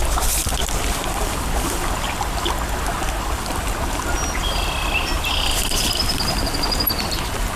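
Small stream running steadily, with a couple of sharp clicks near the start and a spinning reel being cranked about five and a half seconds in: a short whirring rattle with a wavering high whine.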